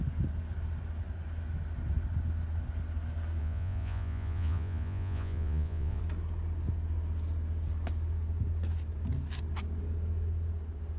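Engine of a GMC C4500 bucket truck idling with a steady low rumble. A few sharp clicks come about seven and a half to nine and a half seconds in.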